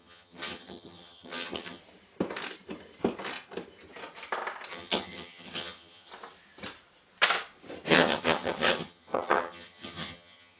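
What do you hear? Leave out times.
Rusty steel tiller parts handled and set down on a wooden workbench: irregular clinks, knocks and rattles of metal on metal and on wood.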